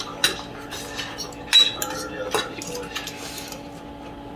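Forks and spoons clinking against plates and bowls during a meal: a few scattered clinks, the loudest about one and a half seconds in, with a short ring.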